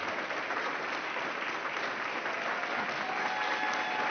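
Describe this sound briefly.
Theatre audience applauding steadily.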